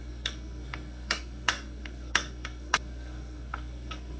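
Metal spoon clinking against a ceramic bowl while rice is stirred and mixed in it: about five sharp clicks over the first three seconds, with fainter taps after them. A steady low hum runs underneath.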